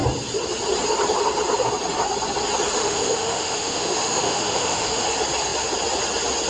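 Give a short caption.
Sandblaster running: a loud, steady hiss of compressed air and abrasive from the blast nozzle.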